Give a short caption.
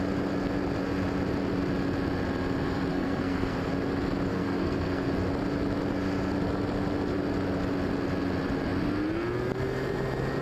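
Electric motor and propeller of an FPV Raptor foam RC plane running at a steady drone, heard from the onboard camera with wind noise.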